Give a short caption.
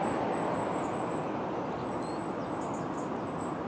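Steady hum of distant road traffic, with a small bird repeating short, high, thin calls and a few faint clicks and rustles of gloved hands breaking up soil and rotten newspaper.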